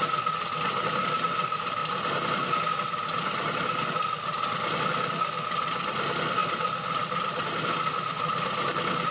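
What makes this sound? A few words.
car engine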